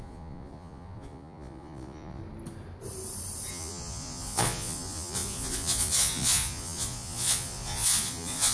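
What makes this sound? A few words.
Rubik's cube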